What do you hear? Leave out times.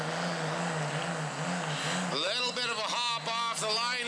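A 2004 Dodge Ram's Cummins turbodiesel runs flat out under load, pulling a weight-transfer sled. It holds a steady, high drone that wavers only slightly.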